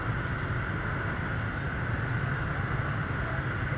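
Dense motorbike and scooter traffic at a crawl in a jam: many small engines idling and running at low speed together, a steady even sound with no single event standing out.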